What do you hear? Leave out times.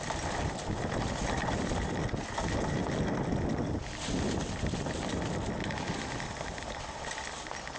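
Mountain bike rolling along a leaf-covered dirt trail: tyres running over dry leaves and the bike rattling, with a few sharp knocks.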